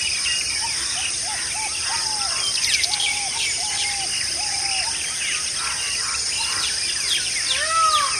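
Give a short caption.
Evening birdsong and a steady high insect drone. Many chirps and short whistled notes overlap, and one call repeats in runs of four or five short arched notes.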